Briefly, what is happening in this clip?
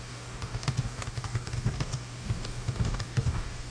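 Typing on a computer keyboard.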